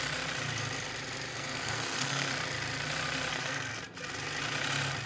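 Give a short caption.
Longarm quilting machine stitching, its motor and needle running steadily.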